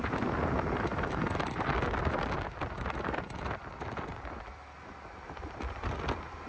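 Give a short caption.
Scania road train driving at speed.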